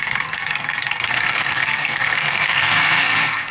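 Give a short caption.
3D-printed V8 solenoid engine running: its eight 12 V solenoids clatter in rapid succession as the printed crankshaft and flywheel spin.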